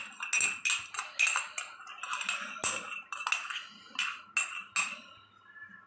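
A metal spoon clinking repeatedly against metal dishware, sharp ringing clinks about two a second, stopping about five seconds in. Food colour mixed in milk is being spooned over layered biryani rice before it goes on dum.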